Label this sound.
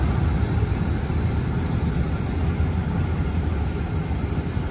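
truck engine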